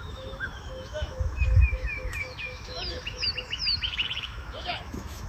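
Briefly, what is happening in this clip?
Wild birds singing and calling: fast high trills and short chirps.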